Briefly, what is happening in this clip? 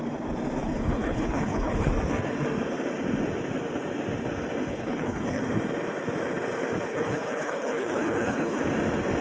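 Electric motor and gearbox of an MST CFX RC crawler whirring, with its tyres scrabbling over the ground, as the scale truck drives off-road.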